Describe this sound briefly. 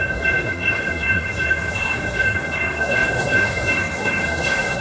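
Freight cars of a BNSF manifest train, covered hoppers and boxcars, rolling past close by: a steady noise of steel wheels running on the rails with an even rhythmic pulse. Over it runs a steady high-pitched ringing made of several tones that lasts throughout.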